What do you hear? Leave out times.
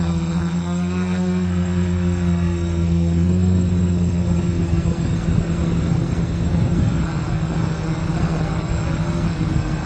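Quadcopter drone on an F450 frame: its four brushless motors and propellers hum steadily, heard close up through the SJ4000 action camera mounted on the drone.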